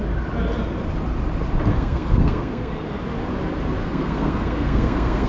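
Outdoor city ambience: a steady low rumble, with a couple of brief louder bumps a little over one and a half seconds in.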